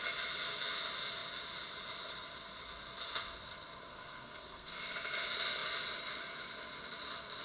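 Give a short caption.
Food frying in a lidded pan on the stove.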